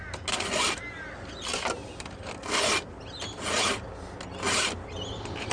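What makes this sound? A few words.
chainsaw file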